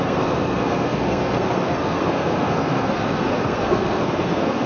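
Steady cabin noise of an old pickup truck cruising along a highway, heard from inside the cab: tyres on the road and the engine running at a constant speed.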